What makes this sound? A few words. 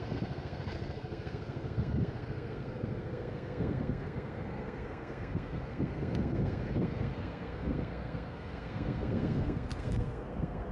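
street traffic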